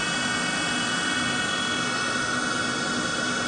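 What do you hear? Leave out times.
Tsugami BU20SY CNC Swiss-type lathe running with a steady high-pitched machine whine made of several steady tones.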